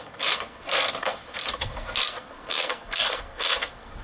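Hand ratchet wrench with a socket being swung back and forth on a bolt, the pawl clicking in short bursts about twice a second.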